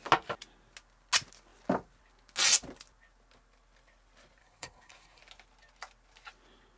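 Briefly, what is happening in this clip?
Hands working a cardboard box wrapped in tape: scattered taps, knocks and crinkles of cardboard.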